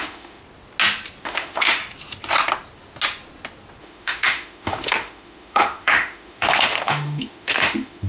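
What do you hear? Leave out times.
Small cosmetic compacts and pots being picked up and set down in a plastic organiser tray and on a glass tabletop: a run of irregular sharp clicks and knocks.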